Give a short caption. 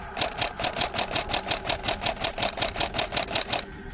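Tokyo Marui P90 High Cycle airsoft electric gun firing full-auto in bursts, a rapid string of clicks.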